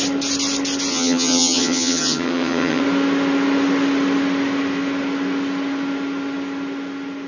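Pressurised spray hissing over a steady hum, with a few clicks. The sharp hiss cuts off about two seconds in; the hum and a softer hiss continue and fade away near the end.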